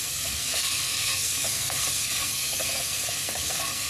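Diced chicken cubes sizzling steadily in hot oil in a pot, with a spatula stirring through them and making a few short scraping ticks.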